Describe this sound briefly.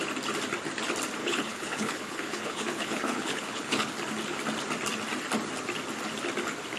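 Steady rain falling, a dense patter of drops.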